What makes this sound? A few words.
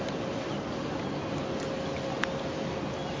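ambience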